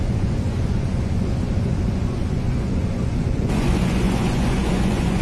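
Steady low rumble of a car ferry underway, its diesel engines droning beneath wind noise on the microphone; the hiss turns brighter about two-thirds of the way in.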